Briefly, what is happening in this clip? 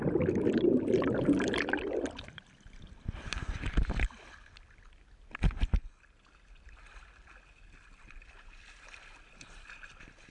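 Swimming-pool water splashing and churning loudly around a GoPro plunging in, heard through its waterproof housing.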